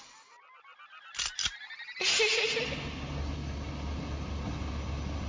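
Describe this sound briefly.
Heavy diesel engine of a MAN 540 heavy-haul truck running steadily.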